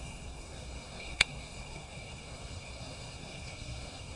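A single sharp click about one and a half seconds in, from a baitcasting reel during a cast, over a steady low rumble on the microphone.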